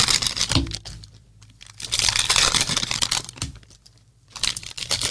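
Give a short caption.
Crinkly plastic wrappers of trading-card cello packs being crumpled and torn open, in about five separate bursts of crackling with short quiet gaps between.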